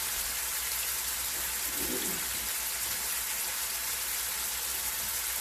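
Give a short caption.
Pink salmon fillets pan-frying in canola oil and green beans sautéing on high heat in stainless skillets: a steady, even sizzle.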